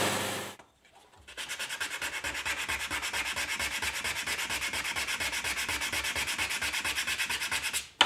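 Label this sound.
sanding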